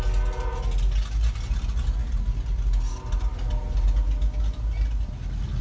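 Monster truck's engine running with a heavy low rumble, heard from inside the cab as it rolls slowly along.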